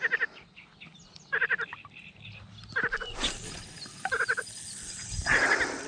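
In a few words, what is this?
frog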